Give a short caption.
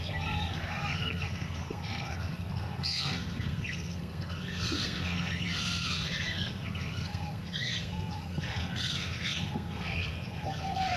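A chorus of wild birds: many small birds chirping and twittering throughout.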